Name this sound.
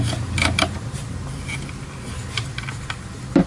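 tripod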